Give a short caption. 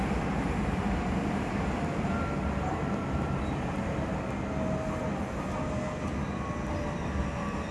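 Odakyu 3000-series electric train with a Mitsubishi IGBT VVVF inverter, heard from inside a motor car: wheel-on-rail rumble with the inverter and traction-motor whine falling steadily in pitch as the train slows.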